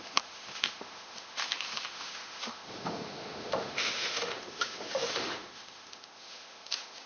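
Footsteps crunching on wet gravel, then a longer scraping, shuffling stretch as they pass through a doorway onto a concrete floor.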